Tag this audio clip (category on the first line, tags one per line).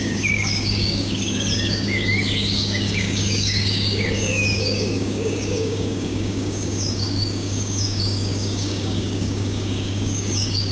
Soundscapes > Nature
alice-holt-forest
natural-soundscape
sound-installation